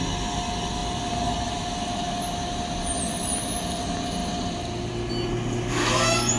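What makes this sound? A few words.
electric train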